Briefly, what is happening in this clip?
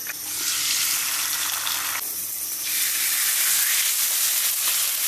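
A few clicks of a utensil beating egg in a bowl.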